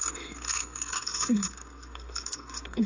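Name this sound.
chains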